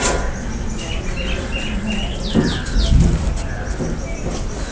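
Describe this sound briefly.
Small birds chirping faintly in the background, a string of short rising and falling chirps.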